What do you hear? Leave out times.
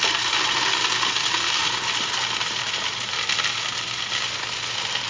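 Bird seed mix with sunflower seeds poured from a bag into a plastic feeder hopper.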